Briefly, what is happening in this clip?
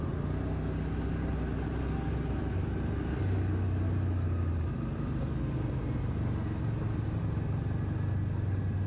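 ATV engine running steadily while riding, its pitch rising and falling slowly as the speed changes.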